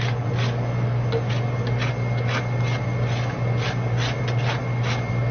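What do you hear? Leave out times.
Metal spatulas chopping and scraping on a rolled-ice-cream freezing plate.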